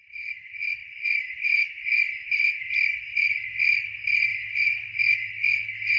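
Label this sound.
insect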